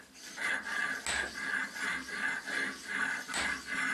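Valve rod of a homemade steam engine being worked back and forth by hand in its cast-iron valve body: a repeated metal-on-metal rubbing, with two sharp metal clicks, one about a second in and one near the end.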